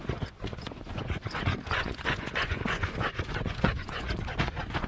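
French bulldog snuffling and breathing noisily as it pushes its nose through snow, mixed with irregular crunching of snow, busiest around the middle.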